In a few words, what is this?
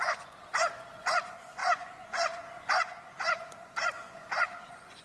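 dog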